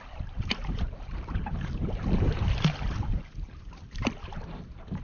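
Canoe on open water with wind rumbling on the microphone and water splashing, broken by a few sharp clicks about a second, two and a half and four seconds in.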